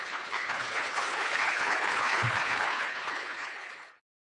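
Audience applauding at the end of a talk, the clapping swelling to a steady level and easing slightly before it cuts off suddenly about four seconds in.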